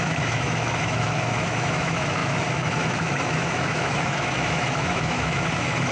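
Chicken karahi gravy simmering in an aluminium pot on a gas burner: an even hiss over a steady low hum.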